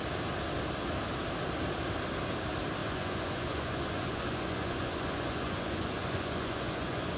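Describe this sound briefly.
Small creek waterfall, water pouring steadily over the drop in an even, unbroken rush of noise.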